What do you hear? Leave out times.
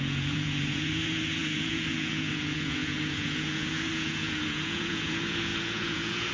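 Super Stock pulling tractor's turbocharged diesel engine at full throttle during a pull, a loud, steady engine note with a high turbo whine.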